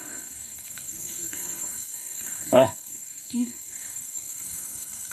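Steady, high-pitched chirring of insects in the background, with two short voice sounds from a man about two and a half seconds in.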